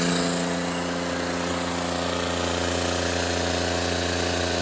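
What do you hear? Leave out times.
1983 Kubota G6200's small three-cylinder diesel, fitted with a makeshift turbocharger, running hard.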